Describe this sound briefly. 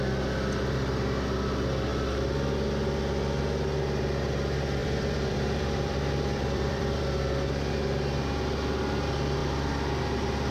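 Farm tractor's diesel engine running under load as it drives through a flooded, muddy rice paddy.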